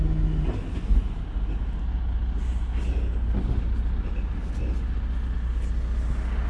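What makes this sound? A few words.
car engine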